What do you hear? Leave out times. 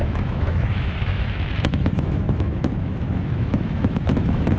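Aerial fireworks going off in a dense, continuous barrage: overlapping booms with many sharp cracks throughout.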